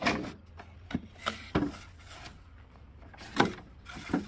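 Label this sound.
wood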